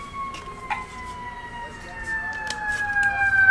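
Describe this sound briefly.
A siren wailing.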